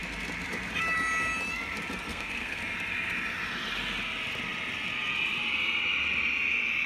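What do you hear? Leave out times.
Model BR 231 diesel locomotive with a sound decoder running.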